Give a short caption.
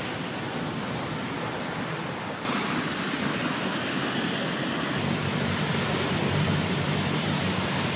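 Steady rush of heavy rain on a city street, mixed with tyres hissing through standing water as traffic drives by.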